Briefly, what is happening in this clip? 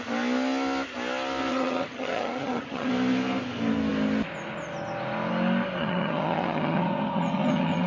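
Rally cars' engines revving hard as they drive past one after another, the pitch climbing in steps with each upshift and sweeping up and down as they accelerate and lift.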